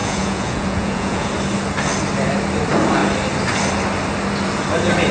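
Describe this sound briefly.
Air rowing machine's fan flywheel whirring steadily while someone rows, with a steady low hum underneath.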